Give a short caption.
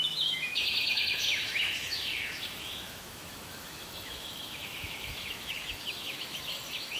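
Outdoor summer ambience of small birds chirping and singing, with short calls and fast trills throughout.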